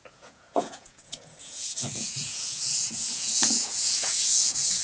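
Steady rubbing on a writing surface, starting about one and a half seconds in after a few small clicks.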